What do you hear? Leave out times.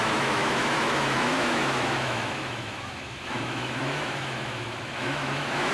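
A car engine idling with a steady low note.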